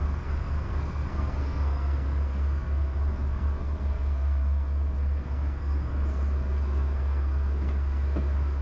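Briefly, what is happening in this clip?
Sportfishing boat's inboard engines running steadily at cruising speed: a loud, even low drone, heard from inside the boat's cabin, with a hiss of wind and water over it.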